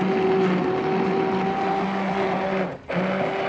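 Hand-held immersion blender running steadily with a constant motor whine as it purées shrimp soup. It cuts out for a moment about two and a half seconds in, then starts again.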